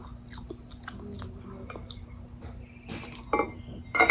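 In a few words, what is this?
spoon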